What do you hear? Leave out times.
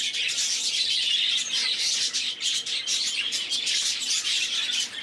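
Budgerigars chattering and warbling all at once: a dense, unbroken stream of quick, high chirping notes with no pauses.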